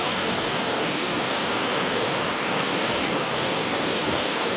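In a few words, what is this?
water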